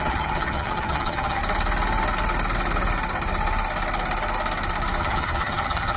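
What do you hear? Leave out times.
Massey Ferguson diesel tractor engine running steadily while working a front loader, scooping soil and lifting the bucket.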